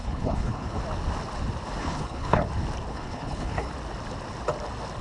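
Steady rush of wind and water past a heeled sailboat beating through chop. A few short sharp knocks stand out, the loudest about two and a half seconds in.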